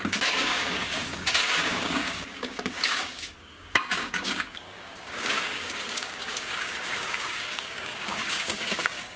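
Masonry tools scraping and clinking in wet cement mortar, in repeated strokes of a second or two, with a sharp knock about four seconds in and a quieter stretch near the end.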